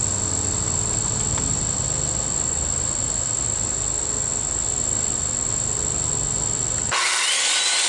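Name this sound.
circular saw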